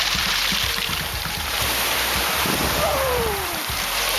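Small sea waves breaking and washing over a shingle beach, a steady hiss of surf, with wind buffeting the microphone. A short falling cry comes about three seconds in.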